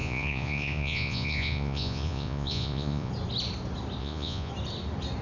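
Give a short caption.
Small backyard songbirds chirping: many short, high calls scattered throughout.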